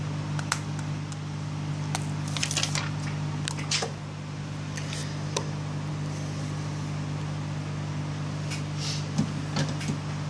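Hot-air rework gun (heat gun) running, its blower giving a steady hum and rush of air, with a few light clicks and taps from handling the phone.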